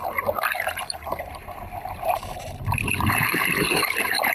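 Muffled water churning and bubbling around an underwater camera, with scattered small pops and clicks; it grows louder and fuller about three seconds in.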